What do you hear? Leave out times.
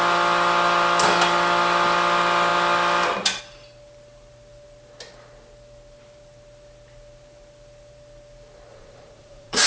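MEAT! Your Maker chamber vacuum sealer running a cycle.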